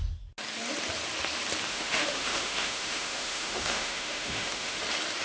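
A short whoosh fades in the first half second. Then sliced pork, onion and shiitake mushrooms sizzle steadily in a frying pan as they are stir-fried with a spatula.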